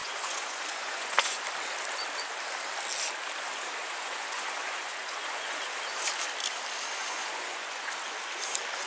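Shallow river running over stones: a steady rushing of water, with a few faint clicks.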